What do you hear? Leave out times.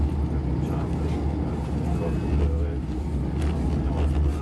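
Small diesel railcar heard from inside while under way: a steady low engine drone over wheel and running noise.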